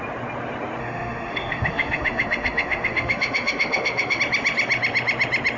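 A woodpecker's long, rapid run of sharp, pitched notes. It begins about a second in, quickens to about eight or nine a second, and keeps going to the end.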